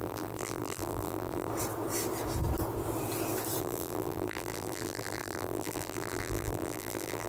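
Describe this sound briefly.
A marker pen scratching faintly in short strokes on folded paper, colouring in a paper puppet.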